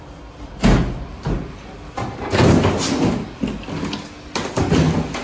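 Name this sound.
kitchen door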